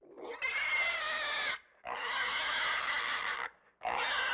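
Horse neighing: three shrill, wavering calls of a second and a half to two seconds each, one after another with short gaps.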